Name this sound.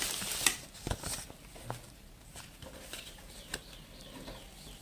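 packaging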